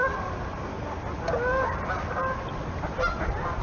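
A flock of geese honking, several birds calling over one another in short bursts: a cluster of honks at the start, more around the middle and again near the end.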